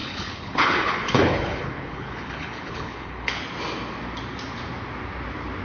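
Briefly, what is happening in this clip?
Steel pull-up rig clanking as a man swings through toes-to-bar.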